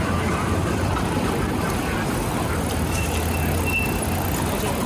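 City street ambience: steady traffic noise with a low engine hum that eases off near the end.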